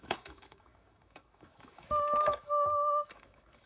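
Metal clicks from an aluminium makeup train case as its latches and trays are opened, followed about two seconds in by two short, steady tones at the same pitch, one right after the other, which are the loudest sound.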